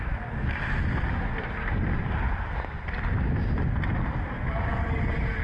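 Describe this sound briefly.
Wind rushing over the microphone of an action camera worn by a skating hockey player, with the hiss of skate blades on the ice.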